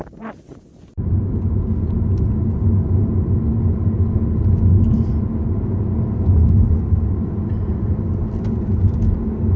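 Car driving along a road: a steady low rumble of road and engine noise that starts suddenly about a second in.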